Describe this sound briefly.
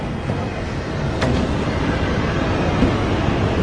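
Loud, steady engine and machinery noise of an airport apron, with no clear pitch.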